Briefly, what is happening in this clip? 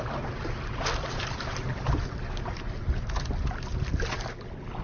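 A small fishing boat at sea: a steady low engine hum with wind and water noise, and scattered knocks and clatter on the deck.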